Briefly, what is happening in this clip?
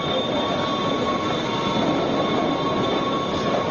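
Wengernalpbahn electric rack-railway train moving slowly past close by, a steady running noise with a thin high whine held throughout.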